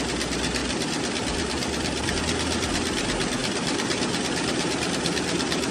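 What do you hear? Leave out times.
Lässer MVD.73 schiffli embroidery machine running, a steady rapid mechanical clatter of its needle row stitching.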